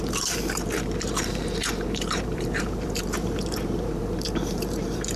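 Close-up chewing and crunching of tortilla chips dipped in salsa, in scattered short crunches, the loudest right at the start and about half a second in.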